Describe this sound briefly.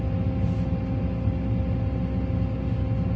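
Steady machine hum: a few fixed tones over a low rumble.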